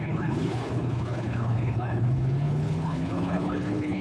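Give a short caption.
Dirt-track modified race cars running slowly under a caution, a steady engine drone.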